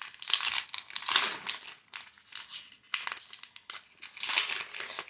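Foil trading-card pack wrapper crinkling in the hands in irregular bursts.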